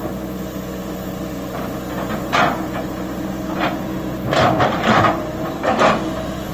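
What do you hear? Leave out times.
Komatsu PC200LC hydraulic excavator's diesel engine running steadily under load while the bucket digs soil and stones, with frequent irregular clanks and knocks from the bucket and boom working.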